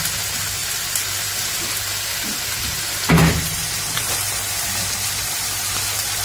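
Chopped peppers, aubergine and onion sizzling steadily in a frying pan, with a few spoonfuls of water just added. A little past halfway comes one short, loud knock.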